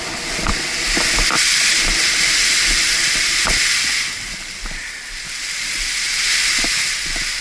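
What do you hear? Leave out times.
Wind rushing over the microphone while an Edel Power Atlas paraglider wing is kited, its nylon canopy rustling and snapping with many sharp cracks.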